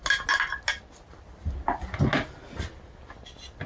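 Plastic spatula scraping chopped onions out of a glass measuring cup into a plastic bowl: two clusters of short scrapes and taps, then faint clicks near the end.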